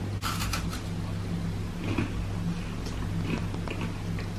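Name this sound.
chewing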